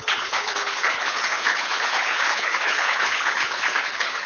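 Audience applauding, starting suddenly and thinning out near the end.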